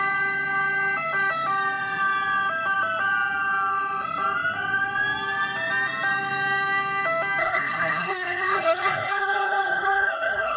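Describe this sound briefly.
Several ambulance sirens sounding at once.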